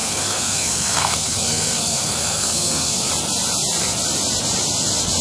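Steady, even outdoor hiss with no distinct sounds standing out of it.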